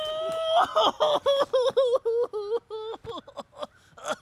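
A high-pitched human voice holds one long cry, then breaks into a run of short staccato 'ha' pulses, about four a second, that sink slightly in pitch and fade out, with a couple of short gasps near the end.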